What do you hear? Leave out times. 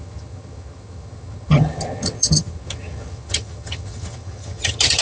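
Hand tools being handled against a wooden floor beam in a crawl space: scattered short clicks and metallic clinks.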